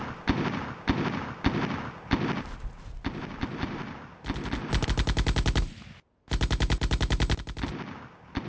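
Film gunfire: single shots about every half second, each trailing off, then two long bursts of rapid automatic fire split by a sudden cut to silence, then fading scattered shots.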